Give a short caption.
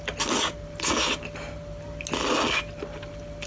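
A person eating stir-fried udon up close: noodles slurped in and chewed.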